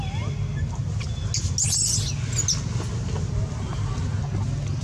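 Baby long-tailed macaque giving a few shrill, high-pitched squeals in quick succession about halfway through. This is the infant crying to nurse while its mother weans it.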